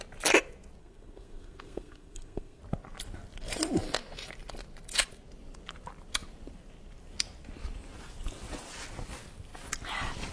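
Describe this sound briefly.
Crab shell crunching and cracking between teeth while the meat is eaten, with chewing in between.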